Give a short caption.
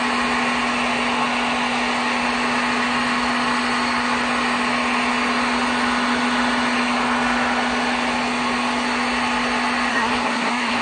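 Handheld heat gun running steadily, blowing hot air: a continuous rush of air over a steady low motor hum.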